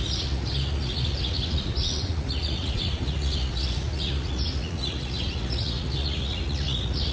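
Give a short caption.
Outdoor chorus of birds chirping, a dense run of quick high chirps that carries on throughout, over a low steady background rumble.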